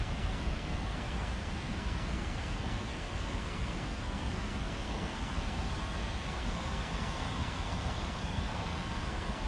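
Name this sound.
wind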